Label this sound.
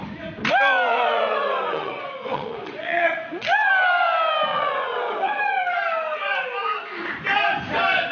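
wrestling chop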